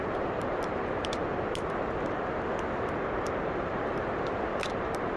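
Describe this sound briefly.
Steady fan noise from a nail dust collector, with a few sharp clicks as cuticle nippers snip rhinestone parts off a gel nail.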